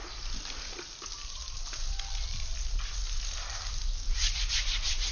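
Scrubbing strokes on an elephant's hide, a steady rasping rub that turns into fast, even back-and-forth strokes, about five a second, from about four seconds in.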